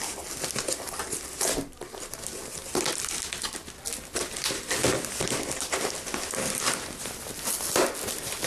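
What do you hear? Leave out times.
Cardboard shipping box being opened by hand: packing tape tearing and plastic wrapping crinkling in irregular crackles and rustles, with a few louder snaps.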